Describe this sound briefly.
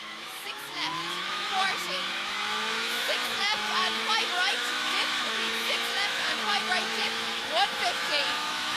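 The twin-cam four-cylinder engine of a Toyota Corolla Twin Cam rally car pulls hard away from a standing start, heard from inside the cabin.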